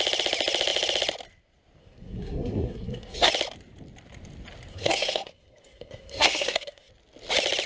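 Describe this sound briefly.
Airsoft automatic electric gun firing on full auto.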